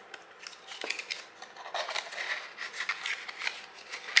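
Paper banknotes and a cash envelope being handled and stuffed: a run of short, crisp rustles and crinkles.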